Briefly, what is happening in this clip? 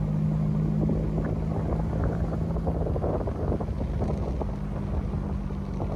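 A car's engine running steadily while driving, with tyre and road noise and a few brief knocks.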